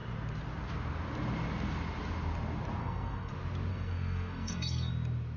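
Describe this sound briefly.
Scattered metal clicks and clinks as a scooter's disc brake caliper is handled and worked on with a spanner.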